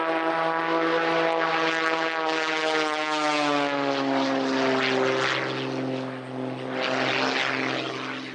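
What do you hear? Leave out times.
Pitts S-1-11B aerobatic biplane's six-cylinder Lycoming engine and propeller running hard through aerobatic manoeuvres, its note rising and falling in pitch.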